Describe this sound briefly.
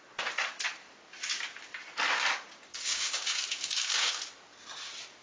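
Kitchen knife cutting on a wooden cutting board: scattered knocks and clatter of kitchenware being handled.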